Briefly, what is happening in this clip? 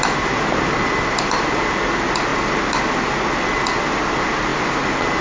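About a dozen faint computer mouse clicks, spaced irregularly, over near-silent room tone with a faint steady tone underneath.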